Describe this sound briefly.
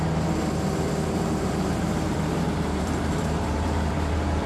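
TimberKing 2020 bandsaw sawmill running, its Kasco band blade cutting through a hardwood log under a steady engine drone, a blade its operator has just judged dull.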